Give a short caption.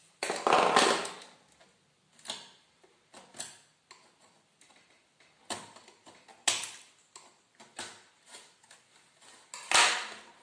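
Irregular clicks, taps and rustling of small parts and a small metal tool being handled against the plastic case of a cassette player.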